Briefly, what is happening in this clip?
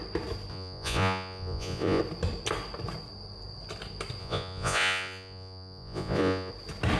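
Blender jar being pressed and twisted down onto its stainless-steel motor base: a series of irregular clunks and clatters, about nine of them, with no motor running. The jar is stubborn and will not lock into place.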